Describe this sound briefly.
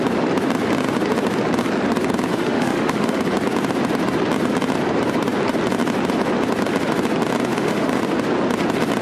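A fireworks display going off without a break, its bursts and crackle merging into one continuous din.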